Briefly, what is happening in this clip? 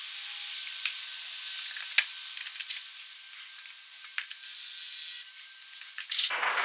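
Scattered sharp clicks and scraping over a faint hiss as a new plastic sump pan is held up against a ZF 6HP26 automatic transmission and its bolts are started by gloved hands.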